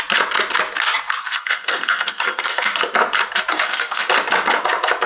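A thin stirring stick clicking and scraping against the inside of a thin clear plastic cup, several strokes a second, as freshly mixed two-part casting resin is stirred.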